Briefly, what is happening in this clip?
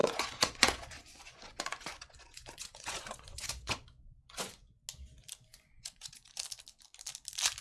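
Trading card box and plastic pack wrapper being opened by hand: crinkling, tearing and rustling as the cards are pulled out and handled, in quick irregular bursts with sharp clicks.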